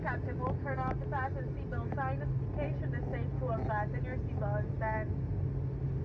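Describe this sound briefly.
ATR 72 turboprop engines and propellers heard from inside the cabin: a loud, steady low drone as the airliner rolls along the runway after landing.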